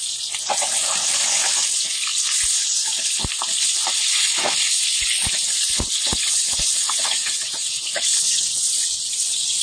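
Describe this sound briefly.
Sliced onions and whole red chillies sizzling in hot oil in an aluminium frying pan as they brown for a tadka, a steady hiss. Scattered taps and scrapes come from a wooden spatula stirring them against the pan.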